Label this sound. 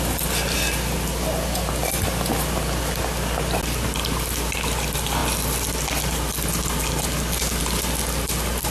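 dog eating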